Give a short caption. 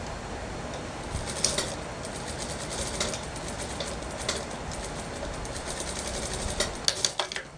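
Industrial sewing machine stitching the sleeve of a suit jacket.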